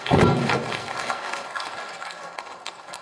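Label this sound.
applause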